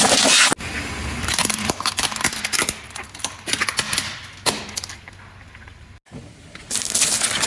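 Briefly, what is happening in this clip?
A car tyre rolling over things on asphalt and crushing them, in several short cuts: irregular cracking and crunching.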